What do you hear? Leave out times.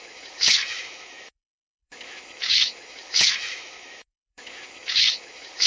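Seismometer signal of the 2014 CNEOS interstellar meteor's impact on the sea off Papua New Guinea, recorded on Manus Island and converted to sound.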